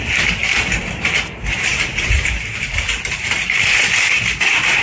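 Dry flower stems and papery dried leaves rustling and crackling in the hands as a bouquet is handled and rearranged, a steady run of small crisp crackles.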